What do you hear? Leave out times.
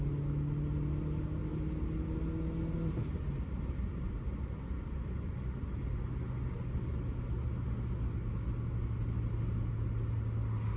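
Turbocharged four-cylinder engine of a Stage 3 tuned Vauxhall Astra VXR, heard from inside the cabin, accelerating through the gears. The pitch climbs and drops at each change several times.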